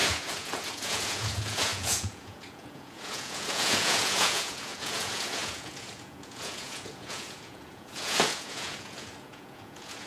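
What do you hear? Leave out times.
Large thin plastic bag from a toilet-paper multipack crinkling and rustling in irregular bursts, some sharp and some drawn out, as cats move in and around it.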